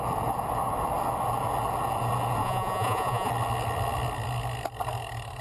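Wind rushing over an action camera's microphone, with road-bike tyre noise, as the bike descends, fading steadily as it slows into a junction. A single short click about five seconds in.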